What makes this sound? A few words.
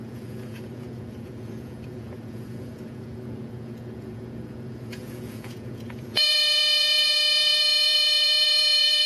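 burglar alarm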